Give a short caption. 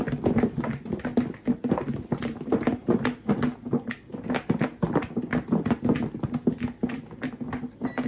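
Raw chicken pieces tumbling and thudding inside a lidded plastic mixing bowl as it is shaken to coat them in dry seasoning: rapid, irregular knocks and rattles that keep going without a break.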